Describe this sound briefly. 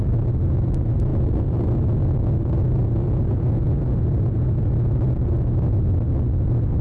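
Steady, loud low rumbling noise that holds unchanged throughout, with no distinct calls or knocks standing out.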